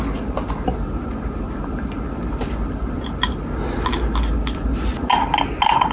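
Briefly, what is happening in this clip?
Hands handling a small glass jar with a metal screw lid and its cardboard gift box with wood-wool packing: rustling of the packaging and a few light clicks and taps.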